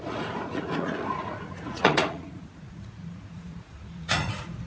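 Square metal cake tin being pulled out of a countertop toaster oven with a towel: cloth rustling and metal scraping on the oven's wire rack, with a sharp clank about two seconds in and another metal knock a little past four seconds as the tin is set down on a wire rack.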